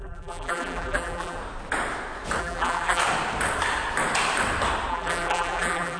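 Table tennis rally: the celluloid ball clicking off the paddles and the table in quick, even alternation, about two hits a second, starting about half a second in.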